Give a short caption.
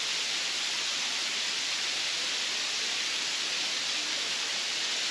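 Bridal Veil Falls, a tall waterfall pouring down a rock face, heard close to its base as a steady, loud rush of falling water.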